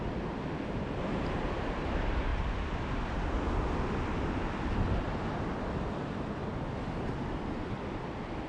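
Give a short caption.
Small surf washing up on a sandy beach, swelling and easing as the waves come in, with wind buffeting the microphone.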